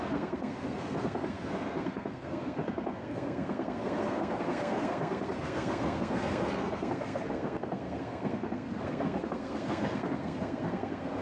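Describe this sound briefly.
Freight train of covered hopper cars passing at close range: a steady rumble of steel wheels on rail, broken by repeated clicks as the wheels cross rail joints.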